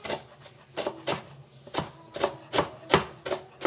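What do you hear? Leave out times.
Kitchen knife chopping fresh coriander on a plastic cutting board.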